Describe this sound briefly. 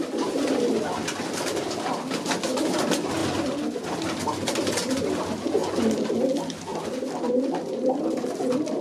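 A loft full of Vienna high-flyer pigeons cooing continuously, many birds overlapping, with frequent light clicks and scratches mixed in.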